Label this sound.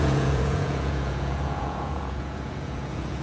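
bus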